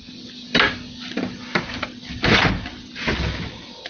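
Sliding glass balcony door being unlatched and slid open: a series of sharp clicks and knocks from the latch and frame, the loudest and longest about two and a half seconds in.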